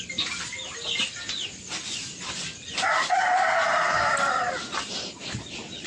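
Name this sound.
rooster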